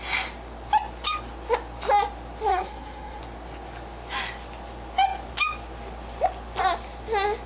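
A woman makes playful fake sneezes, four short breathy bursts a couple of seconds apart. Between them a baby answers with short high squeals and giggles, and the woman laughs.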